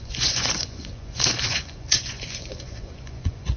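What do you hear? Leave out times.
Sharp metallic clicks from a magnet tool meeting the steel parts of a KAL USA 3/8-inch drive ratchet head as a part is lifted out, three loudest.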